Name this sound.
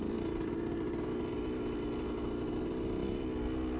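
dirt bike engine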